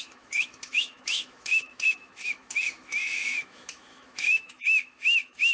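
A person calling a puppy with short, repeated whistled squeaks, about three a second, each rising and falling in pitch, with one longer note just past the middle.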